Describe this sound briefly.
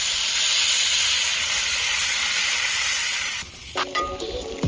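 Butter and squeezed lemon juice sizzling hard in a hot cast iron skillet with fish fillets.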